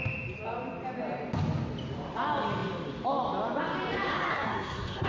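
Players' voices shouting and calling out in an echoing gym, with a volleyball hitting sharply twice, about one and a half seconds in and again near the end.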